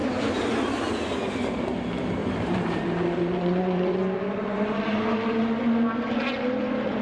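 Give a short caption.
DTM touring cars' 2.0-litre turbocharged four-cylinder engines racing past, the engine pitch climbing and dropping again and again as they accelerate and slow, often more than one car at a time.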